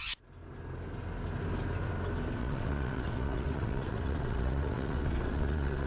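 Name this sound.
birds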